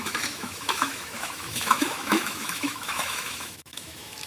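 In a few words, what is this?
water splashing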